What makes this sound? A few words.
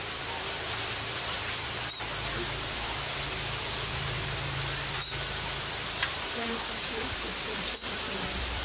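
hummingbird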